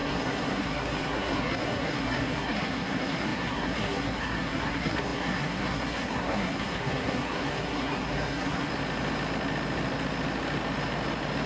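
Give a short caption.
Self-propelled windrower's engine running steadily, a continuous mechanical drone with a constant hum.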